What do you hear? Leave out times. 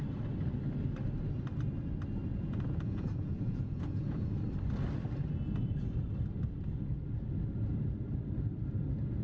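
Cabin noise on a Boeing 777-300ER.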